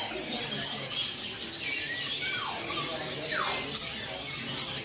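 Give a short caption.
Many caged songbirds chirping and calling over one another. Several clear whistles slide down in pitch, scattered through it.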